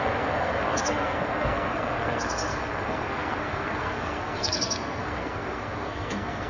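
Rumble of a departing JR Shikoku 2000 series diesel express train slowly fading away, with a small bird giving three short, rapid chirping trills about a second, two and a half seconds and nearly five seconds in.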